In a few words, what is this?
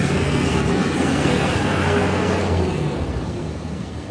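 engine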